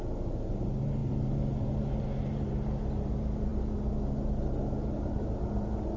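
Distant engine drone: a steady low rumble, with two steady hum tones coming in about half a second in and holding.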